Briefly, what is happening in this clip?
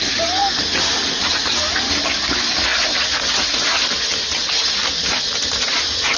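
Dry fallen leaves crackling and rustling as a group of macaques moves and scrambles about in the leaf litter, with a few short rising squeaks.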